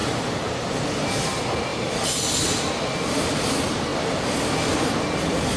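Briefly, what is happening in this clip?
A JR Freight EF210 'Momotaro' electric locomotive and its long train of container wagons running through the station.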